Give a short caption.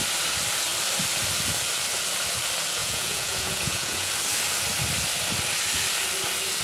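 Eggplant pieces frying in hot oil in an iron kadai.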